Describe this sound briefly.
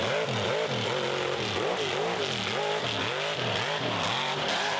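A 2100-horsepower mega truck's engine revving hard as it runs through a mud pit.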